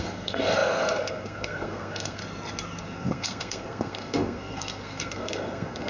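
Handling noise of small model parts: scattered light clicks and taps, with a brief rustle about half a second in, over a faint steady whine.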